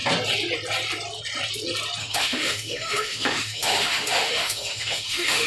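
A spatula stirring thick, wet tomato masala in a nonstick kadai as it fries, a squelching, bubbling sound with a few knocks of the spatula against the pan. The masala is being fried down until cooked.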